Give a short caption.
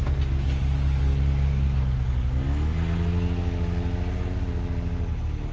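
Maruti Gypsy's engine heard from inside the cabin while driving.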